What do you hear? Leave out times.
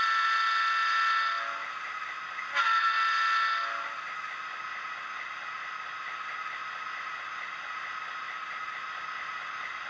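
LokSound 4 DCC sound decoder in an HO-scale SD45T-2 model locomotive, playing a diesel locomotive idling through its small speaker. Three horn blasts sound over it.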